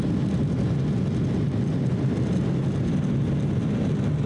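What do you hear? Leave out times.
Steady cabin noise of an Embraer E170 airliner climbing after takeoff: the deep, even drone of its General Electric CF34 turbofans and the rush of air past the fuselage, heard from a window seat.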